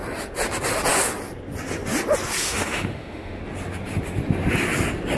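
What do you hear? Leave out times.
Scratchy rubbing and handling noise on a handheld microphone, with irregular crackles and clicks and uneven loudness.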